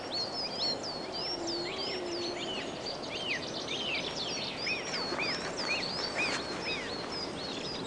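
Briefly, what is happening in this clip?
Small songbirds chirping: many quick, high, swooping calls.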